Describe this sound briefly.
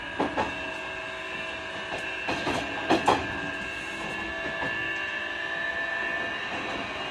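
Nishitetsu 9000 series electric train heard from inside the car.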